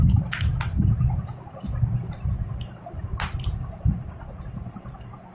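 Light, irregular metallic clicks and ticks as a precision screwdriver works a small screw out of a spinning reel's metal body, with one sharper click about three and a half seconds in.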